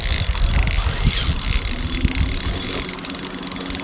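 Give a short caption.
Irregular knocks and bumps of handling on a fishing boat.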